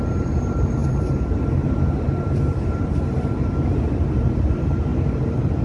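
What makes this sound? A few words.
reversing alarm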